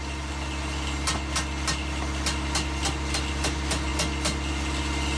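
Hammer tapping on a steel drill core tube to knock the rock core out into the core box: one sharp metallic strike near the start, a quick run of three about a second in, then lighter scattered taps. Under it runs a steady engine hum.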